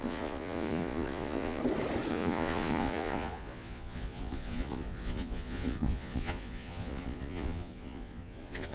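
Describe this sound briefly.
Mountain bike riding over a dirt trail: tyres rolling with scattered knocks and rattles.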